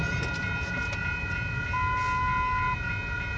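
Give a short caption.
Double-stack container freight train rolling past a level crossing.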